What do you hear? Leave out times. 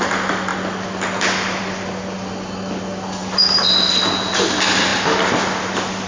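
Table tennis training: table tennis balls clicking off bats and the table in quick exchanges.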